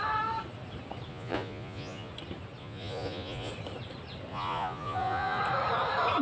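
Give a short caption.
Domestic chickens clucking in several bouts.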